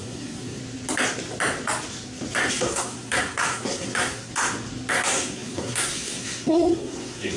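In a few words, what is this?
table tennis ball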